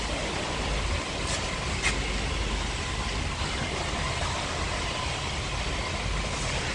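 Steady low engine rumble, with two light clicks about one and a half seconds in.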